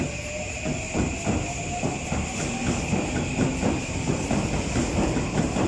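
Electric commuter train moving out past a platform: the traction motors' whine rises in pitch as it gathers speed, over the repeated clacking of wheels on the rail joints.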